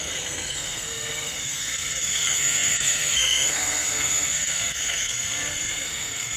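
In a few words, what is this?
drone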